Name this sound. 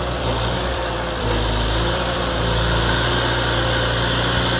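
telehandler engine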